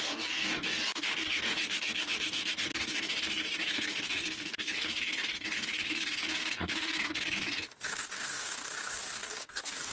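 Hand-sanding a coat of white filler on a steel helmet shell with sandpaper on a sponge block, a rasping back-and-forth rub. The strokes are slower and distinct at first, then quick and continuous, and cut off abruptly near the end.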